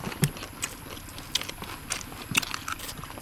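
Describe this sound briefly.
Several people eating with their fingers, chewing and smacking their lips, heard as irregular short clicks and crackles.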